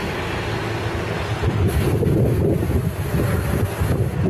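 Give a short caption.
Rail rescue-train vehicle PRT.00 03 running past while hauling a string of empty flat wagons, its engine hum and rolling noise fading as it moves away.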